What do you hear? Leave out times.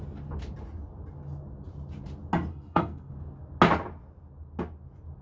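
Hammer striking a wooden fence board to knock it loose from its nails.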